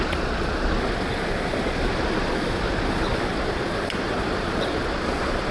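Steady rush of a creek's flowing water, with one sharp click about three and a half seconds in.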